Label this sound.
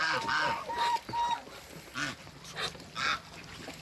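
waterfowl flock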